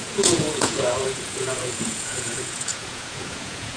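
Two quick clicks about half a second apart, from fingers flicking and handling a plastic fidget spinner, then near silence with a faint murmur of voice.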